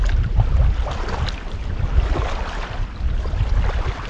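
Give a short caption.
Small wind-driven waves lapping and washing onto a muddy gravel lakeshore in repeated small splashes, with wind rumbling on the microphone.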